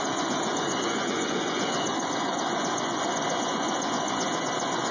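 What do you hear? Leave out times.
Bell 206 JetRanger helicopter's turbine engine running on the ground, a steady, even rushing noise with no change in pitch.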